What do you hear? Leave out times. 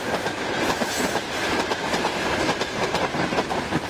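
A long freight train of open gondola wagons passing at speed: a steady rumble with continuous clickety-clack of wheels on the rails, and a faint high steady whine underneath.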